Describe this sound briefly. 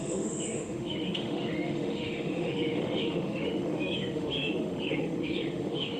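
Songbirds chirping in rapid, continuous chatter.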